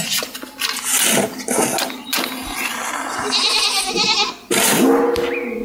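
A goat bleating: a wavering call about halfway through, then a steadier, lower call near the end, with a few sharp knocks before them.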